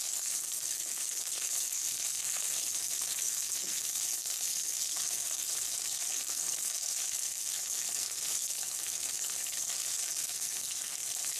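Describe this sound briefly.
Pieces of coated food deep-frying in a pan of hot oil: a dense, steady sizzle and crackle of bubbling oil.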